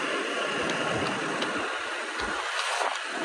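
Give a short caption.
Motorcycle running at road speed, its engine mixed with rushing wind noise on the microphone that swells and fades in gusts.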